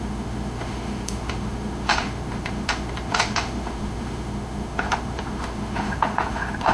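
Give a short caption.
Hard plastic parts of a 1985 Matchbox Robotech Veritech VF-1S toy clicking and tapping together as the fuselage is handled and fitted back together.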